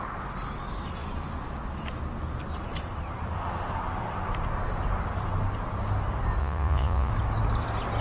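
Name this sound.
bird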